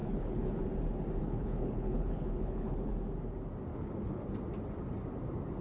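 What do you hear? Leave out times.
Steady cabin noise inside an Airbus A350-900 airliner, a low, even rumble.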